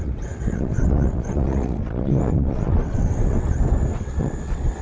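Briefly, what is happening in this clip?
Onboard sound of a radio-controlled 4x4 truck driving over a dirt track: heavy wind and rumble on the microphone.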